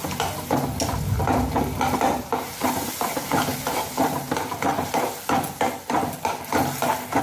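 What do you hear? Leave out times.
Flat spatula scraping and knocking repeatedly against a metal kadai as it stirs hot caramelised sugar syrup to mix in butter, over a light sizzle from the syrup. The strokes come quickly and irregularly; the syrup is kept moving so it does not catch on the bottom.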